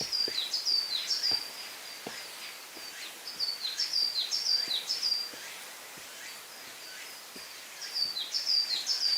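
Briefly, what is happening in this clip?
A songbird singing three short phrases of quick, repeated high chirps, each note dropping in pitch.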